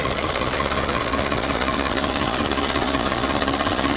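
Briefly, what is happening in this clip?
Farmtrac 60 tractor's diesel engine running steadily under load as it pulls a direct-seeding rice drill.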